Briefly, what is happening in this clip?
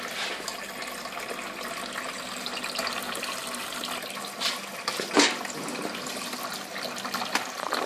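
Water jetting steadily from a small bent nozzle onto water-repellent coated umbrella fabric, a constant hissing splatter.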